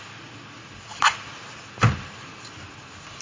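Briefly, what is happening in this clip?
Pinking shears cutting through fabric: a few separate snips with sharp clicks.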